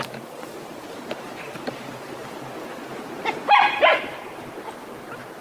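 A dog giving two short, high barks about a third of a second apart, a little under three and a half seconds in, with faint handling clicks near the start.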